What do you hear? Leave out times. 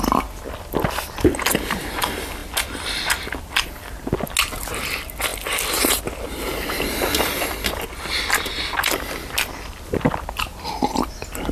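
A man chewing fried egg close to a lapel mic, with many irregular wet mouth clicks and smacks, and now and then a sip from a glass.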